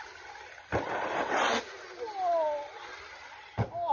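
Electric RC car on a dirt jump track: a sharp knock as it lands about a second in, then a rough hiss of tyres on dirt and its motor whine falling in pitch. Another sharp knock near the end.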